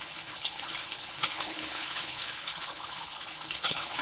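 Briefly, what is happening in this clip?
Thick coconut-and-tamarind gravy of dry-fish kuzhambu simmering and bubbling in a nonstick pan, with a steady hiss and scattered pops and ticks.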